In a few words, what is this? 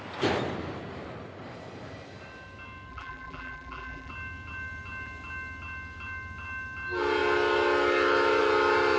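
train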